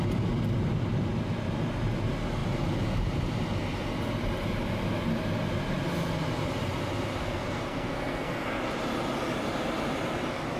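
Steady rumble of a car driving along a highway, road and engine noise heard from inside the cabin.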